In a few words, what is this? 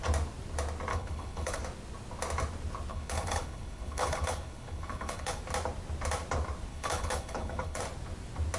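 screwdriver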